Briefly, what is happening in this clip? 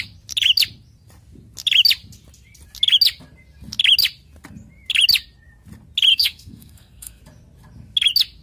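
Caged prenjak calling.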